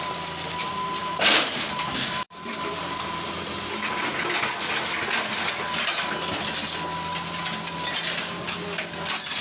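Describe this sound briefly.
Tracked excavator's diesel engine running steadily with a high whine, as its bucket breaks down a brick and concrete house. A few sharp crashes of breaking masonry and falling rubble come through.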